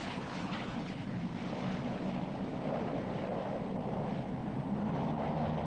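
Twin PT6A turboprop engines and propellers of a de Havilland Canada DHC-6 Twin Otter running as the aircraft rolls out after landing: a steady drone with a low hum that swells about two and a half seconds in and again near the end.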